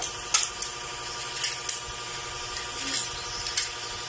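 Plastic toys clicking and knocking on a tiled floor as children handle them: a few light, separate clicks spread through. A child's high-pitched vocal call ends right at the start.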